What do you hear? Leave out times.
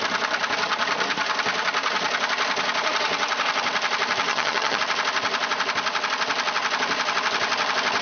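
Washing machine spinning with a brick loose in its drum.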